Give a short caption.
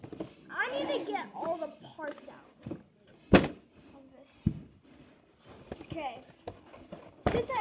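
A child's voice, talking and exclaiming off and on, too indistinct to make out words.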